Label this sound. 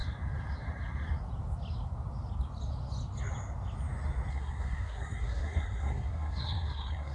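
breathing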